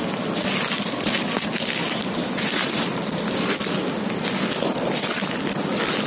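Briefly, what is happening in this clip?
Footsteps crunching through dry fallen leaves, a crinkling crunch at each step, repeating at a walking pace.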